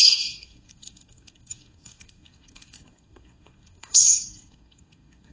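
Pet lovebirds giving sharp, high-pitched chirps: two close together right at the start and one more about three and a half seconds in, with a few faint clicks between them.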